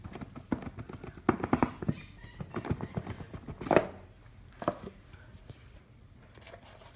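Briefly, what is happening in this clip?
Cardboard packaging being handled as it is opened: the box sliding from its sleeve and the lid lifting off.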